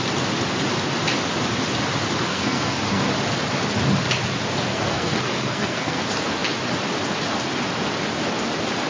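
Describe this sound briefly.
Steady rain falling on hard surfaces, an even hiss with scattered sharp drop ticks.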